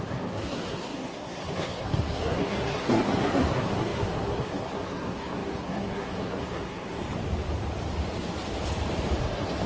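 Sea waves washing and breaking against the concrete blocks and rocks of a breakwater, rising and easing in slow surges, with wind buffeting the microphone. There is one sharp tap just after the start.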